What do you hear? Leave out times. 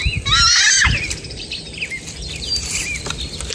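Small birds chirping and singing.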